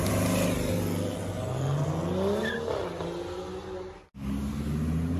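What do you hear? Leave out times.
A sports car's engine accelerating hard.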